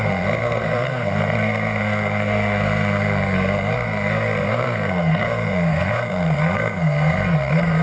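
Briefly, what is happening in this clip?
Yamaha YZ250F dirt bike's 250 cc four-stroke single-cylinder engine running while riding, its revs dipping and climbing several times with the throttle.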